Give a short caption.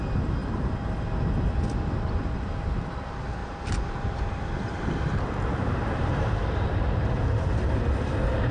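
Steady airport apron noise: a low rumble with a faint, steady high whine of aircraft turbines running.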